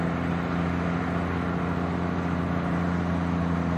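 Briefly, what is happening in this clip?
Mack B-61 truck's diesel engine pulling away and accelerating.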